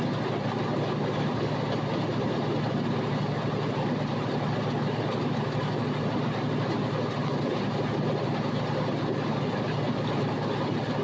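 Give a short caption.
Steady drone of a Freightliner Coronado SD122 semi truck's Detroit DD15 inline-six diesel running, a low even hum with no change in pitch.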